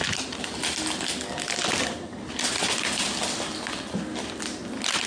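Packaging crinkling and rustling in short, irregular bursts, with a few knocks, as snack bars are gathered up by hand.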